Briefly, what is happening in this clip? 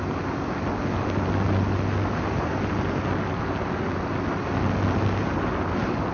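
Freshly rebuilt Yamaha WR450F's single-cylinder four-stroke engine running under way off-road, the revs rising and falling as the rider works the throttle.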